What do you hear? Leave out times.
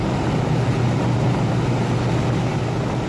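Toyota MR2's mid-mounted engine and tyre and road noise, heard from inside the cabin while driving.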